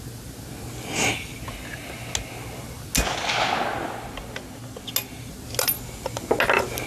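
Sharp metallic clicks and clinks of a bolt-action rifle and its brass being handled at the bench. The loudest click comes about three seconds in, followed by a short hiss, and a quick cluster of clicks comes near the end.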